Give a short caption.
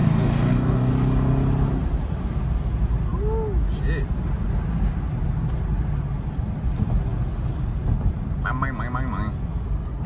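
V8 muscle-car engines heard from inside a Chevrolet Camaro ZL1's cabin while driving in traffic.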